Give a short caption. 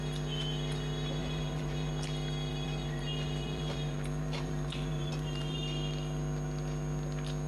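A steady electrical hum, with faint chewing and small clicks of a person eating rice by hand.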